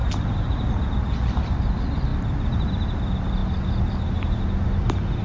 中国北京市海淀区树村路 - cicadas and birds
sounds recorded from the park near my home in Beijing, China.